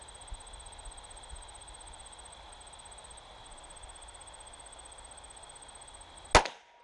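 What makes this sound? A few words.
pistol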